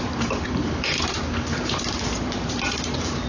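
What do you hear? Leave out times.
Hand tools clinking on the engine: a socket and torque wrench being fitted onto and worked on the intake manifold bolts, as they are torqued in sequence, giving a scattered series of sharp metal clicks and clinks.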